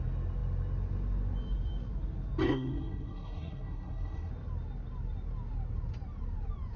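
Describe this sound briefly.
Steady engine and road rumble inside a moving car's cabin.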